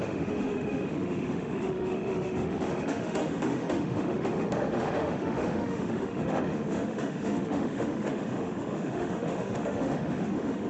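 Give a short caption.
A freight train's cars rolling past close by: a steady, loud rumble of steel wheels on rail with scattered clicks.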